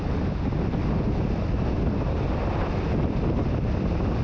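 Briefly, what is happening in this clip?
Steady wind buffeting on the camera microphone, an even low rumble that never changes. It is typical of wind and road noise picked up by a camera mounted on a moving car.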